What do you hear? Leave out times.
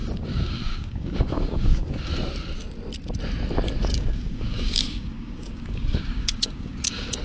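Clothing rubbing and brushing against a body-worn camera's microphone, a low rumble with scattered clicks and knocks as the officer handles a person at close quarters.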